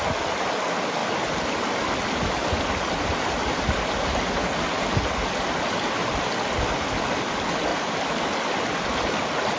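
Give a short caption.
Shallow, clear stream rippling over a pebble and cobble bed through small riffles: a steady rush of water.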